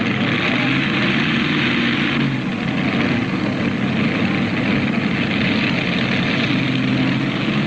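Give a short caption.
Modified pulling tractor's Allison V12 aircraft engines idling steadily at the starting line, hooked to the sled, before the pull.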